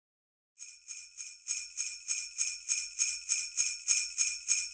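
Sleigh bells shaken in a steady rhythm, about three shakes a second, starting abruptly about a second in.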